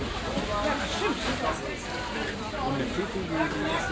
Rüttenscheid, Essen, Deutschland - essen, rüttenscheider markt, saturday market
Am Rüttenscheider Markt zum Markt am Samstag. Hier bei den Ständen der Blumenverkäufer. Die Klänge der Stimmen, Plastiktüten, Gespräche zwischen Kunden und Verkäufer. Im Hintergrund Strassenverkehr.
At the saturday market place. Here at the flower seller point. The sounds of voices - customers and sellers conversation, plastic bags. In The background street traffic .
Projekt - Stadtklang//: Hörorte - topographic field recordings and social ambiences